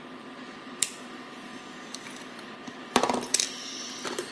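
Small hard parts and tools handled on a workbench. A single sharp click comes about a second in, then a brief clatter of hard objects a little after three seconds in, and a few lighter taps near the end.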